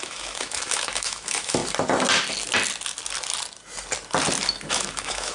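Clear plastic bags of Playmobil pieces crinkling irregularly as they are handled and shifted on a table, with a brief lull about three and a half seconds in.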